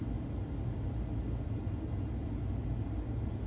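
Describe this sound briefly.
Steady in-flight cabin noise of a Boeing 737-800: a deep, even rumble of airflow and its CFM56-7B engines, heard from a seat at the front of the cabin, with a faint steady high tone above it.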